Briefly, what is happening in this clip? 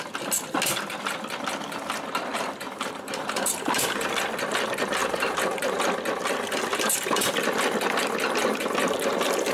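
1918 Baker Monitor 1¼ hp upright hit-and-miss engine running a Beatty water pump.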